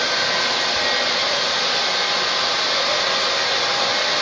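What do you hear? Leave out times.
Knitting machines running steadily in a knitting mill: an even, loud whirring hiss with faint steady whines over it.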